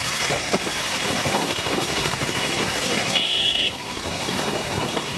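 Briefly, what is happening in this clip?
Royal Enfield Bullet's Lombardini 325 cc single-cylinder diesel engine running on the move, a steady rapid knocking mixed with traffic noise. A vehicle horn honks briefly late on.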